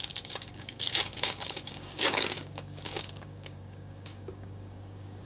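Plastic wrapper of a Panini Prizm trading card pack crinkling and tearing as it is ripped open by hand, in bursts over the first three seconds or so and loudest a little past two seconds in. After that it goes much quieter.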